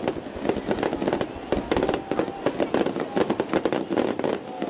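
A fireworks display: a rapid, irregular stream of sharp bangs and crackling pops.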